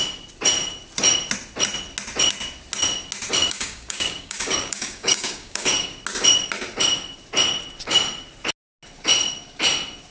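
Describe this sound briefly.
Steel claw hammer driving nails through a wooden scaffold piece into a concrete block wall.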